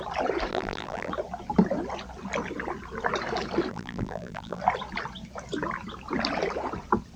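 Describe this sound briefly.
Double-bladed kayak paddle stroking through calm water: faint, irregular swishes, small splashes and drips as the blades dip in and lift out.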